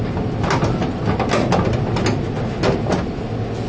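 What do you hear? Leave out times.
A Triumph TR7 fuel tank being pushed and shuffled into place by hand: scattered short knocks, taps and rubbing sounds as it shifts against its straps and mounting, over a steady low background noise.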